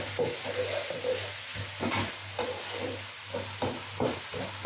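Chopped fenugreek leaves and spring onions sizzling in a wok over high heat, with a spatula stirring and knocking against the pan at irregular moments, the loudest knock about two seconds in.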